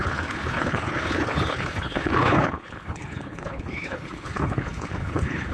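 Motorcycles running alongside horse-drawn racing carts on a highway, mixed with men's voices shouting. A loud rush of noise comes about two seconds in, then the mix drops suddenly quieter.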